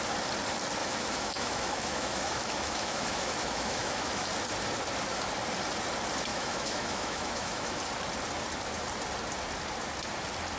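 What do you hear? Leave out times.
Steady rain falling: an even hiss, with a few sharp drop clicks.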